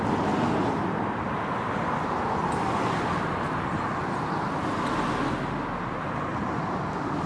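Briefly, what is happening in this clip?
Road traffic noise.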